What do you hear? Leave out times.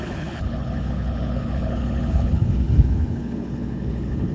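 Vehicle engine running.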